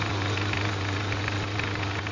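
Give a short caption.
Metalworking lathe running under power, a steady hum with a rattle from the drive and spinning chuck while a small steel part is machined.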